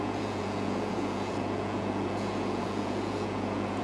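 Bench polishing machine running with a steady hum as its buffing wheel spins, with a watch case held against the wheel to buff out scratches.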